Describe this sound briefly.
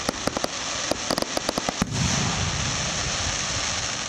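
Aerial firework shells bursting overhead.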